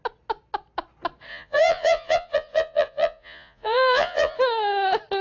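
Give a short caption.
A woman's fit of laughter: quick breathy bursts.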